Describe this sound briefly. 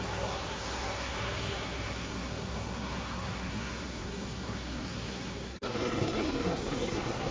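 Aerospatiale AS350B Ecureuil helicopter's turboshaft engine and main rotor running on the ground, a steady turbine and rotor sound.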